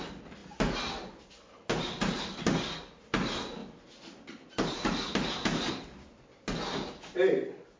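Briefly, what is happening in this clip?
Gloved punches and elbow strikes landing on a hanging heavy bag: rapid combinations of heavy thuds in bursts of several hits, with short pauses between the bursts.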